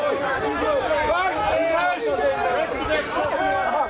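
Several people talking at once, their voices overlapping in continuous chatter.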